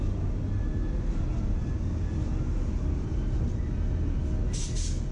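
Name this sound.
steam locomotive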